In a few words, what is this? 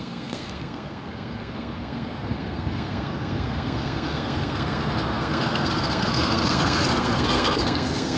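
trolleybus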